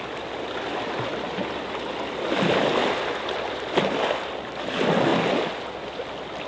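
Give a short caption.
Small sea waves lapping onto a pebble beach.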